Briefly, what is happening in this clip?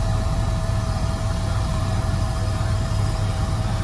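Helicopter heard from inside the cabin as it lifts off.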